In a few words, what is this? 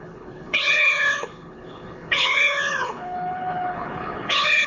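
cat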